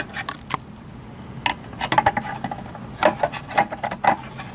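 Irregular small clicks and taps from a multimeter's circuit board, wires and case being handled and fitted together during reassembly.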